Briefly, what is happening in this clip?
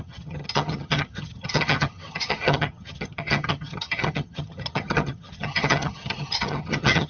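Pipe wrench spinning the large staked retaining nut off a lower ball joint: a steady run of rapid, irregular metal clicks and scrapes as the wrench jaws grip and slide on the nut stroke after stroke.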